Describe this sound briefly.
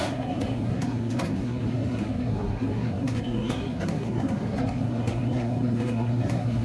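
Long metal spatula scraping and clinking against a wide metal pan as chicken pieces are stirred, over a loud, steady low hum.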